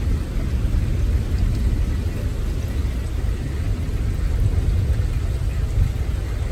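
Steady rain falling on a concrete walkway and lawn, with a constant low rumble underneath.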